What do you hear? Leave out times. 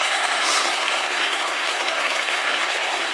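Rice porridge simmering in a cast-iron pot while it is stirred with a wooden spoon.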